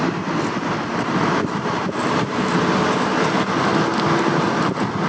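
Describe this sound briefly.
Steady rush of wind and rolling road noise from a bicycle ridden at speed along a paved path.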